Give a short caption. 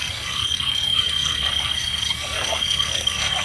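Frogs croaking in a steady chorus.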